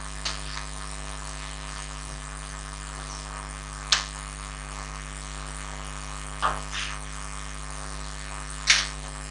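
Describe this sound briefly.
Steady electrical mains hum over a background hiss, broken by a few faint scattered clicks and knocks.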